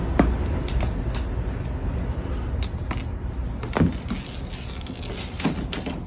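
Scattered light taps and scuffles as a cat pounces at a feather wand toy on a hardwood floor, over a low background rumble; the loudest tap comes about three and a half seconds in.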